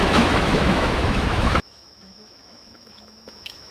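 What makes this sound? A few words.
wind and surf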